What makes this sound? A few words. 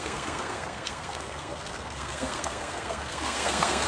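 waves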